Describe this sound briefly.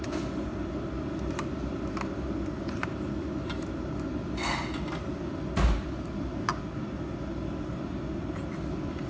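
A steady hum runs throughout, with scattered light clicks from a plastic spoon knocking against a stainless steel bowl as a creamy fruit salad is stirred.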